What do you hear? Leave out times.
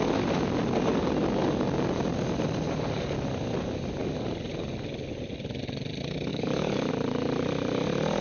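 Yamaha WR450 dirt bike's single-cylinder four-stroke engine heard from on board, revving up and down through the gears as it rides over rough ground.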